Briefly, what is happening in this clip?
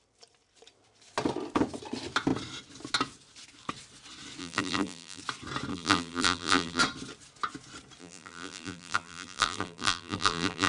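Steel and cast iron parts of a Stuart steam engine clinking and scraping as the crank and eccentric are worked loose inside the crankcase.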